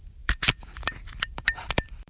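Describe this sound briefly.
Wind rumbling on the microphone.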